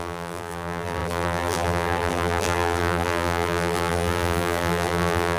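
Steady rumble of heavy road-construction machinery running on a city street, mixed with traffic; it swells slightly about a second in.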